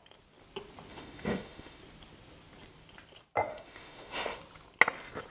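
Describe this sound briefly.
Metal forks and a spoon clinking and scraping against a wooden serving board and the food on it, in scattered short clicks.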